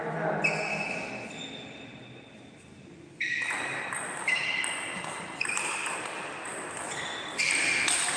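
Table tennis ball clicking off bats and table in a rally, sharp hits about a second apart from about three seconds in.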